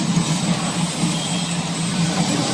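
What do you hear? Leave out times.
A 76 mm tube chain conveyor running with a steady mechanical hum and a thin high whine, as its disc chain is drawn through the steel tubes and round the corner sprocket wheels.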